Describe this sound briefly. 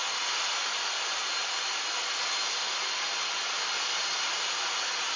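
Steam locomotives: a long steady hiss of steam escaping around the cylinders.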